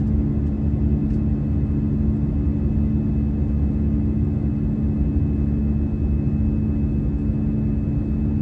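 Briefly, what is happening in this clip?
Steady drone of an Airbus A320's twin jet engines heard from inside the cabin during the climb after takeoff.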